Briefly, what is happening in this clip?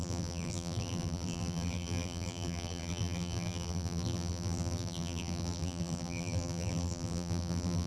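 Outdoor evening insect chorus: a steady high-pitched drone with intermittent chirping trills, over a low steady hum.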